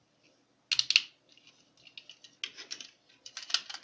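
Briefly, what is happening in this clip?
Hard plastic parts of a Tobot X transforming toy being twisted and snapped by hand from robot arms into car form. Irregular sharp clicks and short rattles, with a few louder snaps.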